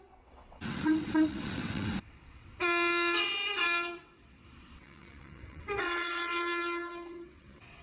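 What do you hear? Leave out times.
British passenger trains' two-tone horns sounding more than a dozen short blasts in quick succession, each a single note or a high-low pair. Between some blasts comes the rush of a train passing at speed.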